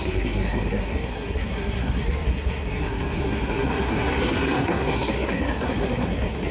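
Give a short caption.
Freight cars of a long manifest train rolling past close by: a steady, loud rumble of steel wheels on rail.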